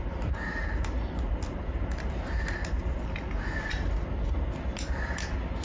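Scattered sharp clicks and light knocks from a steel monitor-stand desk clamp and its screw knobs being handled. A bird calls in the background four times, short calls a second or two apart.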